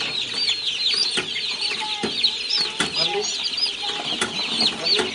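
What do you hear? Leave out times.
A crowd of young chicks peeping non-stop: a dense chorus of short, high, downward-sliding peeps, with scattered sharp clicks and a faint steady hum underneath.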